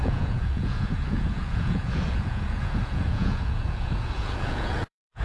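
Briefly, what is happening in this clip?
Wind buffeting the microphone of a camera on a moving bicycle: a loud, steady low rumble.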